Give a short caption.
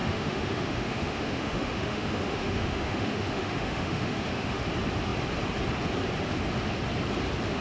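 Small creek cascade pouring over a rock ledge into a pool: a steady, even rush of falling water.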